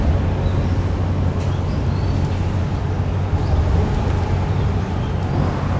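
Steady low engine drone, with an even rush of wind and water over it.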